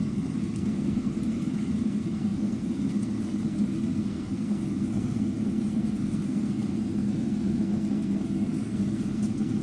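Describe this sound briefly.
Airliner cabin noise while taxiing: the jet engines at idle heard from inside the fuselage as a steady, unchanging low hum.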